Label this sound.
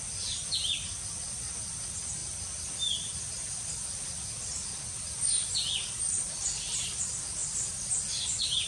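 birds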